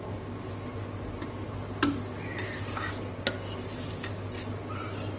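Light clinking and scraping of a utensil against a cooking pot as boiled eggs are laid onto a layer of rice for egg dum biryani, with two sharper clinks about one and a half and three seconds in. A steady low hum sounds throughout.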